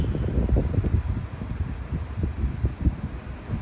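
Wind buffeting the microphone outdoors: an uneven low rumble that rises and falls, with no distinct events.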